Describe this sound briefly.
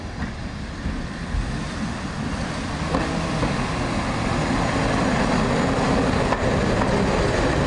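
Class 122 single-car diesel railcar (a 'bubble car') approaching and passing close by.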